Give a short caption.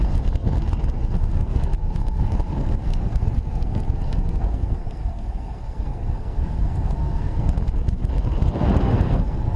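Airflow buffeting the microphone of a camera mounted on a hang glider's wing in flight: a loud, steady low rumbling rush.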